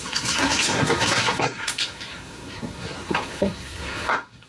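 A run of small clicks and crackles, dense for about two seconds and then thinning out, with one sharper click near the end before the sound cuts out abruptly.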